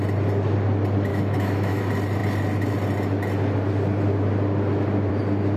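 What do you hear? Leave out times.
Steady industrial din in a steel melting shop while a crane pours molten steel from one ladle into another. Under it runs a constant low hum, and a thin high whine comes and goes several times.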